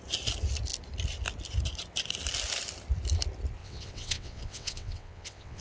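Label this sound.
leaves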